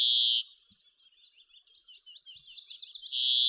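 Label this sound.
brambling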